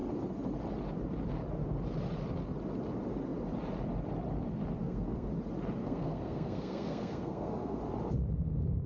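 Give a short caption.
Wingsuit freefall: loud, steady wind rushing over the camera microphone as the flyer glides at speed.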